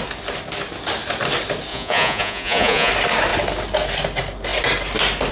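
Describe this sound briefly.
Handling noise from trading cards, a glossy comic and other paper inserts being shuffled and packed back in: rustling with a scattering of light clicks and taps.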